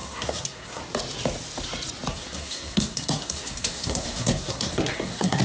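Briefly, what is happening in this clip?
Vizsla puppies' claws and paws clicking and scrabbling on a hardwood floor as they run and play, in scattered, irregular taps.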